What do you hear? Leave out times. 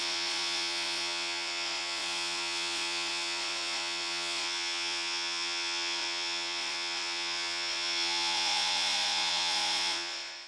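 Belt sander running, its belt hissing as it grinds a wooden handle.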